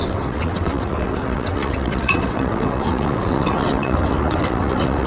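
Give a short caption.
Metal spoon clinking and scraping against ceramic bowls while eating, in scattered sharp clicks.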